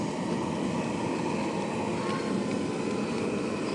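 Steady rushing sound of a high-pressure LPG gas burner burning under a large pot of neem-leaf decoction.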